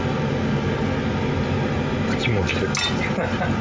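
Kitchen utensils and dishes clinking: a few short, light knocks of metal and crockery starting a little past halfway through, over a steady background hum.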